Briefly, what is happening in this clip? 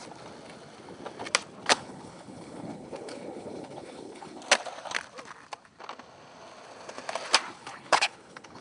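Skateboard wheels rolling on pavement, with sharp pops and board clacks from tricks and landings, several times.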